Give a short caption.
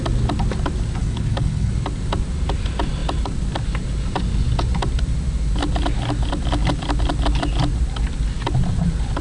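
Camera autofocus clicking, struggling to focus.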